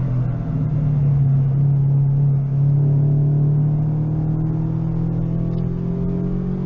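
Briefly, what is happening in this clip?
Scion FR-S's 2.0-litre flat-four engine at high revs, heard inside the cabin through an aftermarket header and Tomei Ti80 titanium exhaust.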